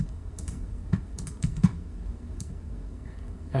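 Computer keyboard and mouse clicks, irregular and spaced out, over a low steady hum.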